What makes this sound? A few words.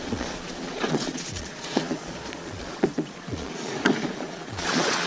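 kayak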